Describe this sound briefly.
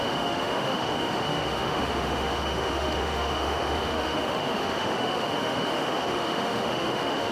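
Night insects calling in one steady, unbroken high drone, with a fainter pulsing call higher above it, over the even rush of a distant river.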